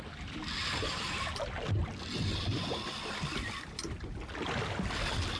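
Wind and sea noise around a small open boat, with a few low irregular thumps, the strongest about two seconds in.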